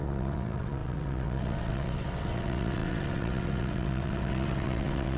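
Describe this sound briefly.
Yamaha Bravo snowmobile's two-stroke engine running under way, its pitch rising and falling with the throttle.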